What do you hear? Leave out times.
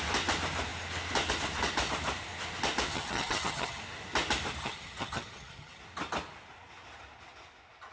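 Steam-hauled passenger train.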